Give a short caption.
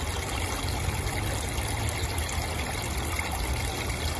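Steady trickle of running water in a small koi pond.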